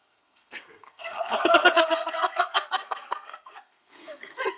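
A person laughing: a quick run of short, evenly spaced "ha"s that starts about a second in and lasts about two and a half seconds, then trails off into quieter vocal sounds near the end.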